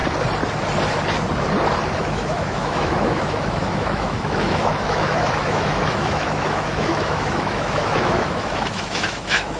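Fast river water rushing in a steady noisy wash over a faint low hum, with a few brief sharper sounds near the end.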